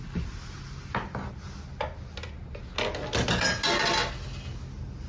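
A few light clicks, then a burst of metallic clattering and rattling about two and a half seconds in, at the coin mechanism of a coin-operated kiddie ride.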